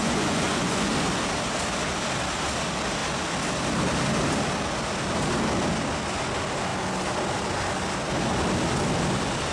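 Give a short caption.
MTR engineering train running through an underground station platform behind the screen doors: a steady, loud wash of noise with small swells.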